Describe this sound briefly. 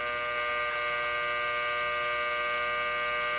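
Steady hum from the horizontal boring mill, made up of several high, even whining tones.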